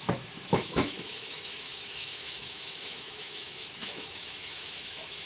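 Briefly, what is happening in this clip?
Kitchen tap running steadily into a stainless steel sink while dishes are rinsed under it, with a few short knocks and clatters as a wooden cutting board and a pot lid are handled against the sink.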